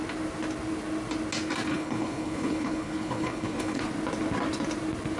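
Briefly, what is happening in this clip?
A hand screwdriver turning screws in a plastic light housing, making irregular clicks and scrapes. Under it runs a steady hum, which is the noisy industrial UPS with its server fans.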